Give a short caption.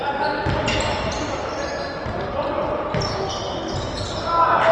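Live sound of a basketball game in a large, nearly empty hall: the ball bouncing on the hardwood court, with players' and coaches' voices calling out and echoing.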